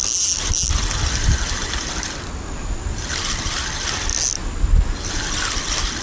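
Rod-and-reel handling noise while a hooked crucian carp is played in: uneven low knocks and rumble from the reel and rod. Short high-pitched chirps from crickets come twice.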